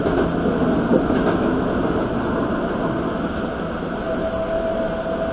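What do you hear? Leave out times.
Toei 5300 series electric train running at speed, heard from inside the cab: wheels rumbling and clacking over the rails.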